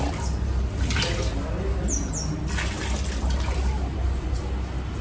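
Water splashing and dripping into a plastic bucket as a wet cotton towel is wrung out and rinsed by hand. A bird gives two quick falling chirps about one and a half seconds in and again at the end, over a steady low rumble.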